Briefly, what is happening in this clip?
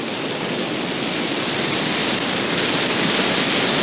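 Flames of a conifer torching in a forest fire, its crown igniting after the heat has built up.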